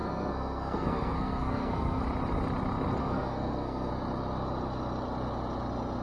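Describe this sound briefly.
ATV (four-wheeler) engine running at a steady speed while driving over snow, with a steady rushing noise.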